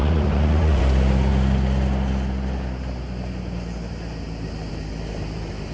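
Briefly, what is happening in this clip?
An engine's steady low hum over a constant rushing noise.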